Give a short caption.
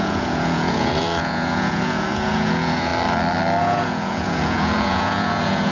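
Engine of a large-scale radio-control Ultimate aerobatic biplane, a DA-85 two-stroke gasoline engine, running under constant throttle changes. Its note keeps rising and falling as the plane hovers and tumbles.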